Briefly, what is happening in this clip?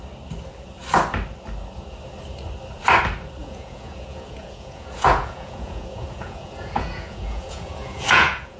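Kitchen knife chopping carrots on a wooden cutting board.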